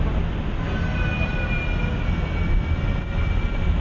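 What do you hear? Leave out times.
City street traffic: a line of cars creeping past at walking distance, with a steady low engine rumble.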